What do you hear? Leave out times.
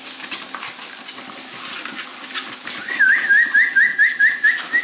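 Miniature pinscher puppies scuffling and licking, with scattered small clicks throughout.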